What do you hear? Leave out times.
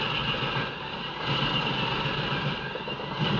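JENZ HEM 593-R truck-mounted drum chipper running under load, chipping poplar logs fed by its crane, with a steady high whine over the machine noise.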